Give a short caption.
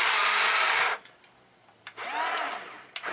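Small electric motors and plastic gears of a motorized toy tank whirring in five separate runs as its turret swivels.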